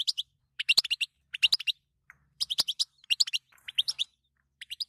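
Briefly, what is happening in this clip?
European goldfinch twittering: fast bursts of short, high chirps and trills, one cluster after another with brief gaps.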